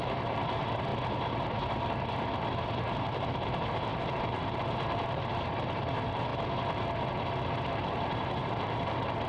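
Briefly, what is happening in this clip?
Ship's diesel engine running under way: a loud, steady, deep drone with a faint whine above it, unchanging throughout.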